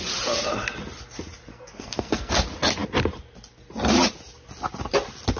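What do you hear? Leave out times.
A large cardboard box being opened and its contents handled.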